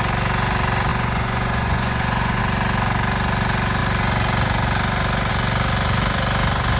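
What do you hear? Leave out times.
Power weeder's engine running steadily under load while its rotary tines churn and throw soil.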